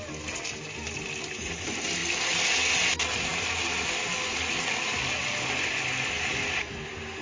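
Pan sizzling as boiled, wet radish greens go into the onion-and-chilli seasoning already fried in oil. The hiss swells about one and a half seconds in, holds steady, and cuts off sharply near the end.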